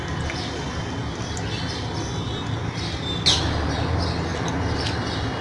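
Steady low background hum and noise with faint high bird chirps, one sharper short falling chirp about three and a half seconds in.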